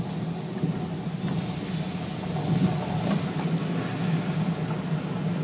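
Car engine and road noise heard from inside the cabin as the car rolls slowly in traffic: a steady low hum.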